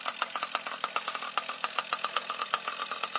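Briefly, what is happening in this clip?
Small petrol engine of a model boat running at low speed.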